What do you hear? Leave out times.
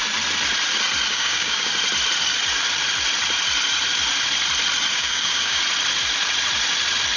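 Electric food chopper running, its blades mashing soft dates with water into a paste. The motor holds a steady whine.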